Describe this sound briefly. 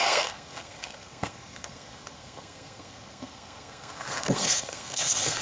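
Short rustles and a few small clicks.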